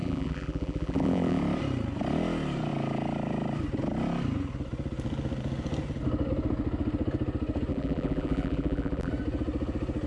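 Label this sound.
dirt bike engine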